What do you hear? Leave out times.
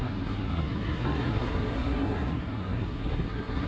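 Royal Enfield Himalayan's single-cylinder engine running as the motorcycle pulls away and rides along a highway, with wind noise on the mic and other motorcycles and trucks in the traffic.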